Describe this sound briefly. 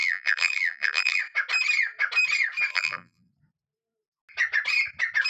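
Grey francolin calling.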